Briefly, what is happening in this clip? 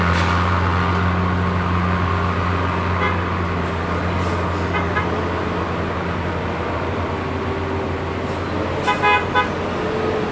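Road traffic of heavy trucks and cars passing.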